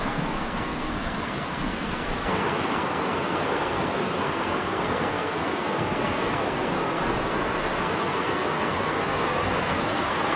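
Shallow rocky river flowing over stones: a steady rushing of water that cuts off abruptly just before the end.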